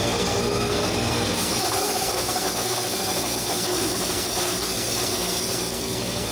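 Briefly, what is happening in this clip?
Resaw bandsaw running and ripping a board lengthwise into thin stock, a steady machine noise with the blade cutting through the wood.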